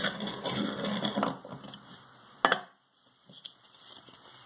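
Circle cutter blade scraping as it is turned through fabric laid on a plastic backing sheet, stopping about one and a half seconds in. A sharp click follows near the middle, then soft rustling of fabric as the cut-out circle is pulled free.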